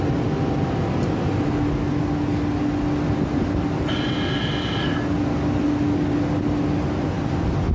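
Glass machine's electric motors running with a steady hum and mechanical noise. A brief high whine sounds about three and a half seconds in, and near the end a click is followed by a quieter, lower noise.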